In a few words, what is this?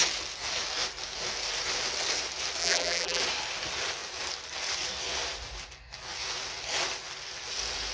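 plastic bag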